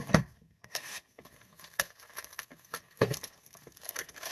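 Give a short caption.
Plastic shrink wrap crinkling and tearing as a utility knife cuts it and it is pulled off a cardboard trading-card hobby box, with rustling and short knocks from the cardboard as the box is opened and the stack of card packs is slid out.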